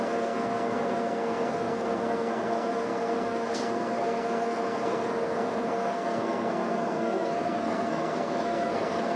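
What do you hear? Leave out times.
Milling machine spindle running steadily with a cutter machining down the cast iron valve guide bosses of a cylinder head. The steady hum carries several tones.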